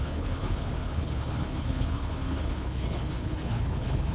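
Old Mitsubishi diesel engine of a 1990s medium bus running under way, heard from inside the cabin as a steady low rumble that grows louder near the end.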